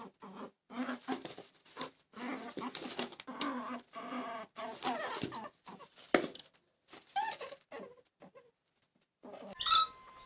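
Rabbit making a fast, irregular run of short squeaks and grunts. About nine seconds in, a different, louder sound of sharp high calls takes over, likely a bird.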